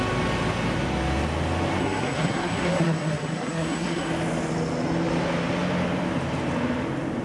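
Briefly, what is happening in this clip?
Claas Jaguar 960 self-propelled forage harvester running under load while chopping standing maize, with a tractor engine pulling a silage wagon alongside.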